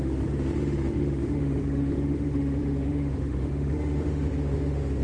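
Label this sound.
motorcycle engine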